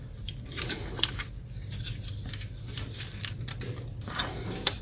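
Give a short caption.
Plastic parts of a Wei Jiang Sabertooth Transformers figure clicking and scraping as they are turned and pressed into place: scattered, irregular sharp clicks with short rubbing sounds between them.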